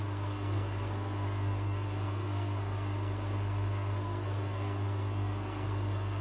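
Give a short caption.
Bush WMNB712EW washing machine in its 1200 rpm final spin, the drum and motor running with a steady low hum.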